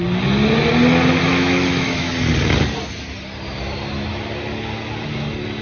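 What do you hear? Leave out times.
Pro Stock pulling tractor's diesel engine under full load on a pull run.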